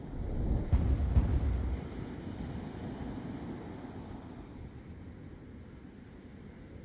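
Small ocean waves breaking and washing up a sandy beach as foamy surf, a steady hiss of water. About half a second in, a loud low rumble of wind buffeting the microphone lasts about a second, and then the surf eases down.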